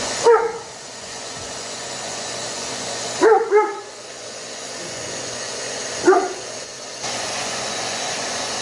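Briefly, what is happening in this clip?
Shop vac running steadily while a Great Dane barks at it.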